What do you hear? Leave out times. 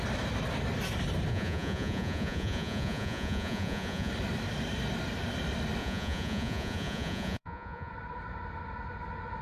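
Freight train of coal hopper wagons rolling past, a steady rumble of wheels on rail with some high ringing tones.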